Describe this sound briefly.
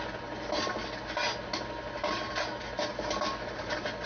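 Popcorn kernels popping in the kettle of a kettle-style popcorn machine.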